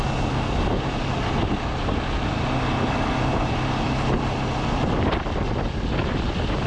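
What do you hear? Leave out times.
Steady wind rush and road noise while riding along a highway, with a low hum underneath.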